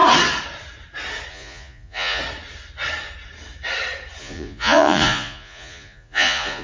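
A woman breathing hard during an intense workout: a steady run of quick, rhythmic panting breaths, with two louder voiced gasps, one just after the start and one about four and a half seconds in.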